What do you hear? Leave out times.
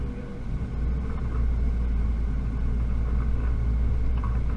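Pickup truck rolling slowly over rough pasture.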